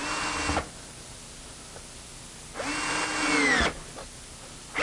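Handheld power drill driving long screws into wood in two short runs, the first under a second and the second about a second long; the motor's whine rises as each run starts and drops as it stops. A few light clicks follow near the end.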